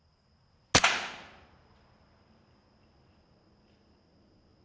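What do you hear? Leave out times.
Air rifle firing a single shot at a rat.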